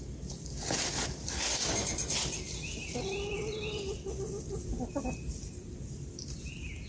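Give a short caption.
Backyard hens clucking and calling.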